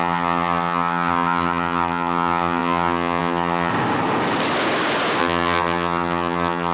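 Police Harley-Davidson motorcycles running in a group, their engines rumbling under sirens that wail with slowly rising and falling pitch. A crackling rattle swells around the middle.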